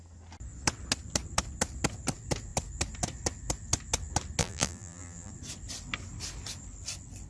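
Quick, even chopping strikes into a raw green papaya, shredding it for som tam: sharp chops about four or five a second, thinning out and softening in the last few seconds.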